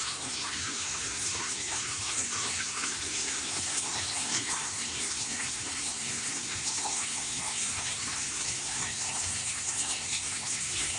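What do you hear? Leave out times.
Water running steadily into a tank, a continuous splashing hiss.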